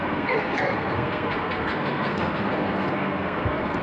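Steady rumble and hiss of a moving vehicle, with two brief higher-pitched sounds about half a second and just under a second in.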